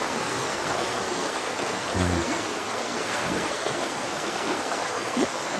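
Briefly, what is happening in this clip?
Shallow river running over rocks: a steady rush of water.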